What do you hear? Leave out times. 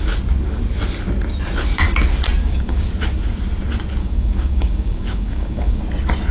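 Metal fork knocking against a plate.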